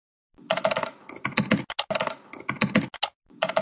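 Computer keyboard typing: runs of rapid key clicks in several bursts with short pauses, starting about half a second in.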